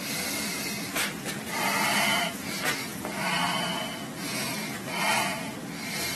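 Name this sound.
breathing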